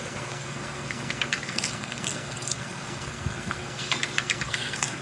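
Dog crunching and chewing pieces of raw pechay (Chinese cabbage) stem off a plate: runs of small crisp crackles, bunched around one and a half seconds in and again near the end.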